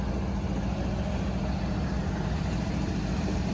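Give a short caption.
Norfolk Southern diesel freight locomotives approaching and passing close by, their engine rumble growing steadily louder.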